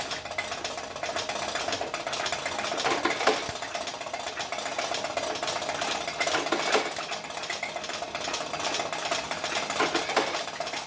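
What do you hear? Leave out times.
Homemade automatic revolver-cylinder cigarette-making machine running, filling filter cigarettes with moist kretek tobacco: a fast steady mechanical clicking over a steady hum.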